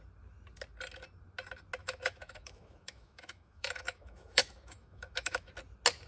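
Irregular sharp metallic clicks and clinks as the height-adjustment clamps on an Alaskan chainsaw mill are loosened and the bar carriage is shifted to set the depth of cut. A few of the knocks are louder and ring briefly.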